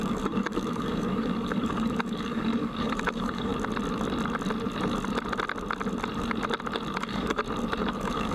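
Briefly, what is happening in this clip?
Mountain bike rolling along a dirt forest trail, heard through a camera mounted on the bike: a steady rumble of knobby tyres on the ground and vibration of the bike and mount.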